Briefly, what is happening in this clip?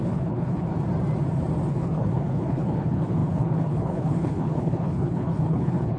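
Steady low hum of a Boeing 767-400's cabin in cruise: jet engines and airflow running evenly, with no change in pitch or level.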